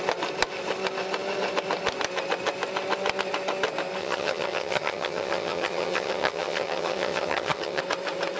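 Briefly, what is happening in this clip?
Small electric drive motors of a 1/16-scale RC jaw crusher running with a steady whine, over a fast, continuous rattle of stones on its vibrating feeder grate.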